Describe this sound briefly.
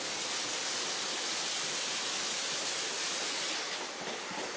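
Train running on the rails, heard from on board.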